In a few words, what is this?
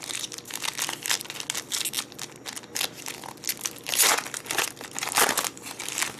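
foil wrapper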